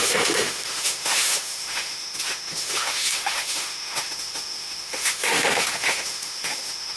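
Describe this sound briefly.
Long bamboo poles knocking and clattering against each other as they are handled and stacked, with rustling of bamboo leaves.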